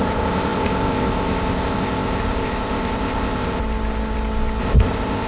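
Steady electrical hum with a faint noise floor, with two faint soft knocks about four and a half seconds in.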